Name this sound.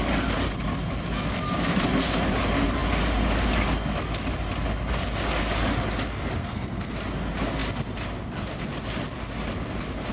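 diesel train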